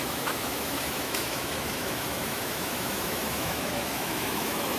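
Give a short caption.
Steady rushing of a shallow rocky river flowing over stones and small cascades, with a few faint clicks.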